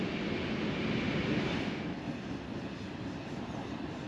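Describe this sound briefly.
Vespa scooter riding, with engine and wind noise.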